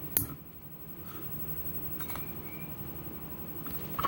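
Small metal clicks from handling a brass Ilco lock cylinder with a shim in it: one sharp click about half a second in, then a few faint ticks, with more handling noise near the end.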